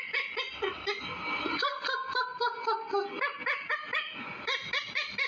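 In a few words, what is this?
parakeet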